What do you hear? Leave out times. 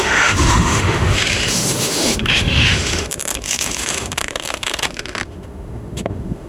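Skateboard grip tape being handled, its paper backing peeled off and the sheet rubbed down: uneven scraping and rustling with a few sharp clicks.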